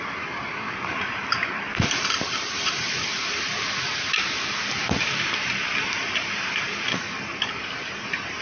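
Small scattered clicks and taps as the metal legs of a vertical deflection IC are fitted by hand into the holes of a TV circuit board. The sharpest clicks come about 1.5, 4 and 5 seconds in, over a faint hiss.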